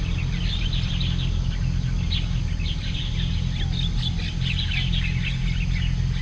大河社區, Sanwan Township - heavy locomotives
Mountain road, There was a lot of heavy locomotives in the morning of the holidays, The sound of birds, Binaural recordings, Sony PCM D100+ Soundman OKM II
Miaoli County, Taiwan